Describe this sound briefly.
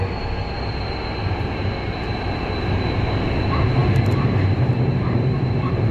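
Kobe Municipal Subway 6000 series train running at speed through a tunnel, heard from inside the car.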